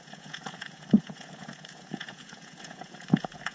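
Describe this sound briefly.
Underwater reef ambience picked up through an action camera's waterproof housing.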